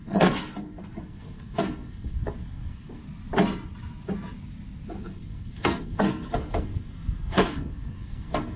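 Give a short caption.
Scattered metallic clanks and knocks, about ten of them, some ringing briefly, as tools and steel parts are worked on the auger bearing mount of a combine's flex platform, over a steady low wind rumble.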